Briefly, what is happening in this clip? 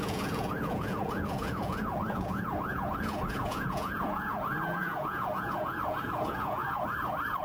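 Police cruiser siren in fast yelp mode.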